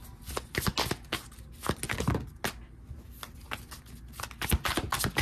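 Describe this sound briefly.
A tarot deck being shuffled and cards handled.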